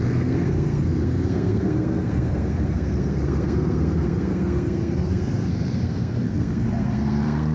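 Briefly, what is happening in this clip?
Motorcycles riding past one after another at low speed, their engines running together in a steady stream, with revs rising as bikes pull away.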